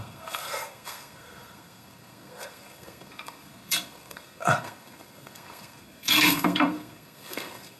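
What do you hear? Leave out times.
Hand tool striking and scraping rubble stone, chipping out a wall pocket for a floor joist.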